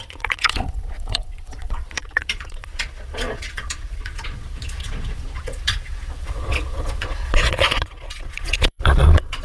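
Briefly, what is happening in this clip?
Water sloshing and splashing in a tank of live red groupers as a hand stirs among them.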